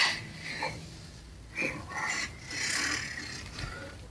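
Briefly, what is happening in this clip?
A man's heavy, ragged breathing and gasps.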